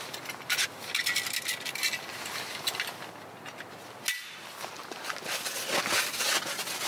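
Trekking poles being handled, giving light metal clinks and clicks, with one sharp click about four seconds in. Clothing rustles and steps crunch in snow near the end.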